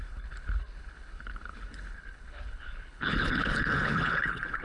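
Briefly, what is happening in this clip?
Scuba diver breathing through a regulator underwater.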